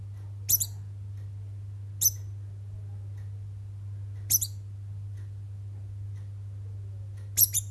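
A degu giving four short, very high-pitched squeaks spaced a second or more apart, some of them doubled, which the owner calls sad sounds.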